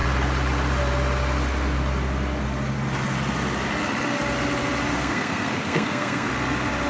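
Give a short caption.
Diesel engine of a CAT E120B tracked hydraulic excavator working under load while it digs, with a few brief whines.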